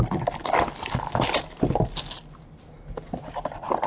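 Cardboard trading-card hobby boxes being handled: a quick run of sharp knocks, taps and scrapes as the boxes are picked up, a quieter moment, then more knocks as one box is pulled open near the end.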